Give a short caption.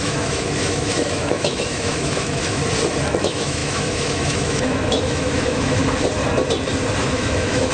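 Fried rice stir-fried in a wok: a metal ladle scrapes and clanks against the wok over a steady sizzle, with frequent short knocks.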